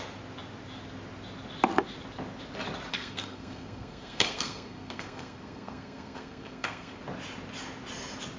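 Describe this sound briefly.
Hard plastic lens adapter rings clicking and clacking as they are handled and one is fitted onto a camera lens: scattered light knocks.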